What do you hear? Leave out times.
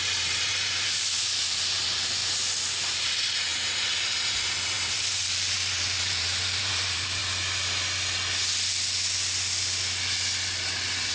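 Steam locomotive, the C56 160, hissing steam steadily.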